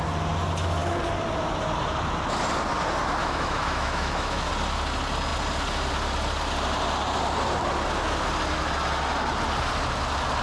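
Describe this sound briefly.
Heavy truck's diesel engine running steadily at low revs.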